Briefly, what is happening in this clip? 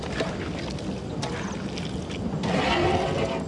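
Bare hands mixing chopped pork in a stainless steel bowl: wet squelching with small clicks of meat against the metal.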